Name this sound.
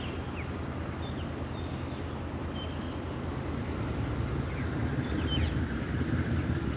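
diesel locomotive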